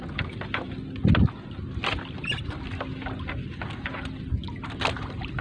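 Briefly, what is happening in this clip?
Three-ply shrimp net being hauled by hand over a wooden boat's gunwale: scattered rustles and light knocks against the hull. Wind buffets the microphone.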